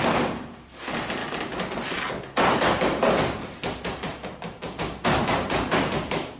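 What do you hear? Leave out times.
Rapid, irregular taps and knocks of a metal dough scraper chopping against a metal baking tray as dough is cut, mixed with hands working dough on a steel worktable. The knocking comes in busier stretches.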